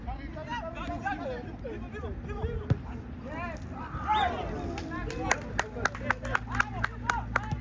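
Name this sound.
shouting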